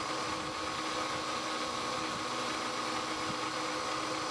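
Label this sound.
milling machine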